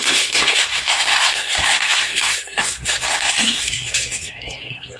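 A sheet of paper rustling and crinkling as it is handled by hand, in quick irregular crackles that are busiest in the first three seconds and thin out towards the end.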